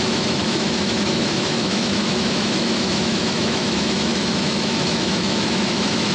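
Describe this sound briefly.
Combine harvester running steadily.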